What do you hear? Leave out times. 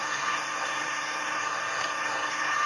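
Outrigger boat's engine running steadily under way, a constant many-toned drone.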